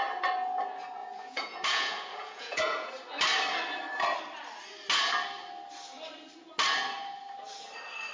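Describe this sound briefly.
A barbell loaded with 405 lb of iron plates set down on the gym floor at every rep of snatch-grip deadlifts.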